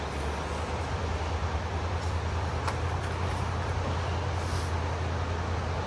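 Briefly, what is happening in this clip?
Steady low rumble under an even hiss of outdoor background noise, with no distinct events.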